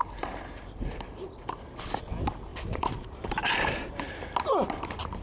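Handball rally: sharp slaps of the rubber ball off hands and the wall, with scuffing footsteps and short falling shoe squeaks on the court, the loudest squeak near the end.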